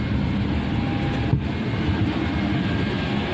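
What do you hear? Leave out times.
Steady machinery noise with a low hum, as a Boeing 777's forward cargo door is powered open.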